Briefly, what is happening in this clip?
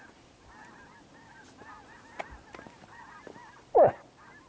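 A faint, unbroken chorus of many birds calling over one another, like a large honking flock.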